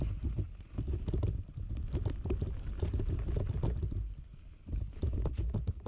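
Hardtail mountain bike riding fast down a dirt trail: wind buffeting the microphone and tyres rumbling over the ground, with frequent sharp rattles and clacks from the bike over bumps.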